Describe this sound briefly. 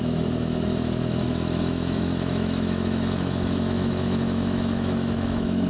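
Four-stroke Honda Dax-style minibike engine running under way through an aftermarket OVER exhaust, its note rising and falling with the throttle.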